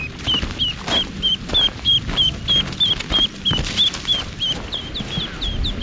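Ducklings peeping: a steady string of short, high peeps, about three a second, over rustling steps in dry leaf litter.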